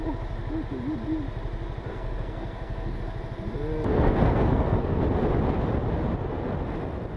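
Vehicle engine running with a steady low pulsing, heard from inside the cab, with a voice humming or talking briefly at the start. About three and a half seconds in, a sudden loud burst of rumbling noise starts and slowly dies away.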